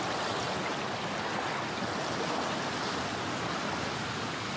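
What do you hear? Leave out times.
Ocean surf: waves washing in a continuous steady rush of water, swelling and easing gently, with a few brief sharper spikes of spray.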